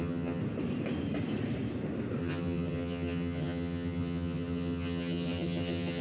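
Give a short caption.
Intermodal freight train of highway trailers on flatcars rolling past close by: a steady rumble of car wheels with a dense clatter over the rail joints.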